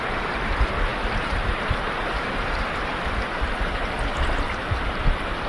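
Choppy river water sloshing and washing, a steady rushing sound with irregular low rumbles.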